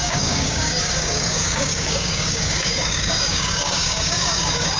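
Battery-powered toy trains running along a plastic track, their small motors whirring steadily, with two sharp clicks.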